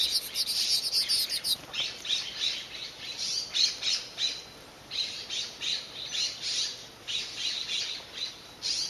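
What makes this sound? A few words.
bird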